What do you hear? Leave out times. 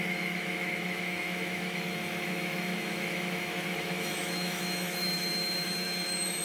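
Table saw running, its blade ripping along the edge of a board held in a plywood jointing sled.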